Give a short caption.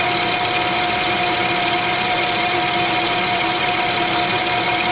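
Metal engine lathe running steadily, its motor and gearing giving a constant hum with several steady tones, while a tool bit turns a wooden cylinder-head pattern.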